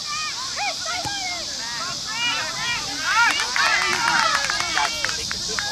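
Several distant voices shouting and calling across an open soccer field, overlapping, over a steady high hiss, with a few sharp clicks in the middle.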